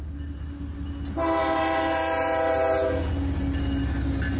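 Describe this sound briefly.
CSX freight train's diesel locomotive horn sounding the grade-crossing signal, long, long, short, long, as the locomotives pass close by with a low engine rumble. After the last blast the rumble of the hopper cars rolling past carries on.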